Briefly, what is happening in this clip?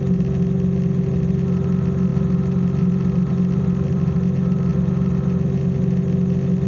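Steady drone of a light aircraft's engine and propeller in cruise, heard inside the cabin, holding an even pitch throughout.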